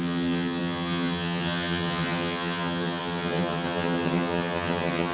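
Mercedes-Benz intercity coach's diesel engine running with a low, steady hum as the bus pulls slowly away.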